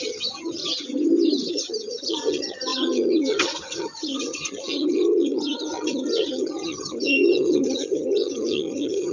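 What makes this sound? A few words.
pigeon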